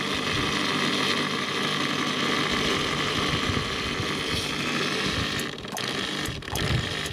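Dishwasher motor running with a steady whirring hum, with a few brief dips near the end.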